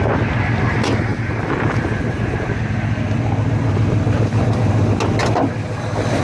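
Ford 302 V8 with a lawn-mower carburettor running steadily and fairly quietly, heard from inside the car's cabin. A sharp click comes about half a second in, and a few more near the end.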